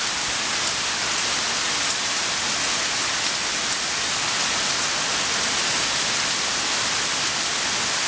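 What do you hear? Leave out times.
Heavy rain falling steadily on trees and grass, a dense, even hiss.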